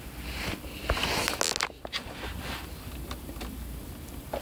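Hands and a screwdriver working on a netbook's plastic casing: a few light clicks, then one short, loud scrape about one and a half seconds in, followed by faint ticks.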